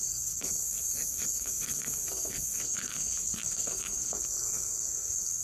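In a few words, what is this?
knife cutting melon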